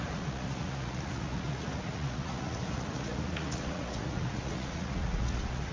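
Steady low rumble of room background noise, with faint irregular clicks of a 7x7 speedcube being turned by hand, and a low thump about five seconds in.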